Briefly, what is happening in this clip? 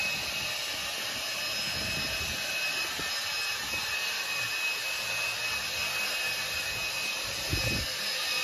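Steady hiss with a faint high whine from two charcoal spit rotisseries turning meat over the coals, with low thumps now and then.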